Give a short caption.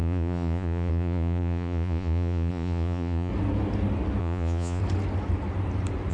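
De Havilland Turbo Beaver floatplane's turboprop engine and propeller droning steadily at climb power as it flies away after takeoff.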